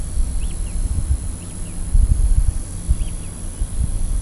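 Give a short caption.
Outdoor summer ambience: a steady high-pitched insect drone.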